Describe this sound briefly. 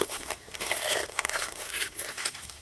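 Aluminium foil crinkling and tearing in a series of short rustling bursts as a hot foil-wrapped package of meat is pulled open.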